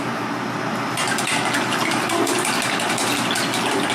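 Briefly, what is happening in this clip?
Wooden chopsticks beating a raw egg in a stainless steel bowl.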